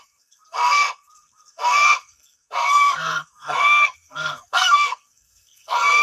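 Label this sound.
goose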